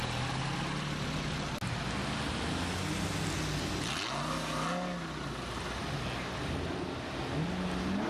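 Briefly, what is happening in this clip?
Engines of supercars rolling past at low speed, among them a Bentley Continental GT, a McLaren and a Lamborghini Murciélago. The revs rise and fall.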